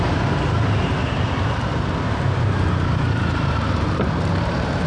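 Steady road traffic noise with a low rumble, and a single short click about four seconds in.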